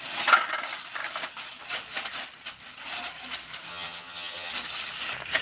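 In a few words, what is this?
fish on plate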